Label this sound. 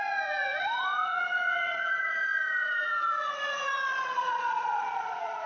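siren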